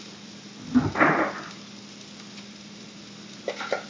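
Diced apples tipped from a stainless steel bowl into a hot skillet of frying sweet potatoes and onions: a knock about a second in, then a short burst of sizzling that settles into faint steady frying. A couple of light clicks come near the end.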